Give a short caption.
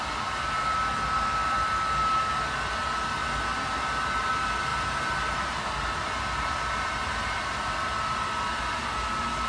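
Steady hotel-suite room tone: an even hiss with a faint high whine and a low rumble beneath.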